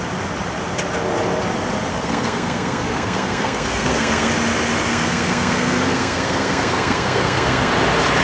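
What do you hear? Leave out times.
Road traffic noise at a railroad grade crossing.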